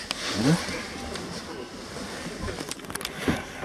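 Rustling of clothing and cloth seat upholstery as a person shifts about and settles in a car's back seat. There is a sharp click near the start and a quick run of clicks about three seconds in.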